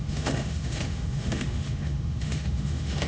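A spoon stirring dry chow mein noodles coated in melted butterscotch and peanut butter in a mixing bowl: faint, irregular rustling and scraping over a low room hum.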